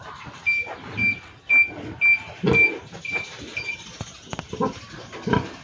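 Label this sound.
pig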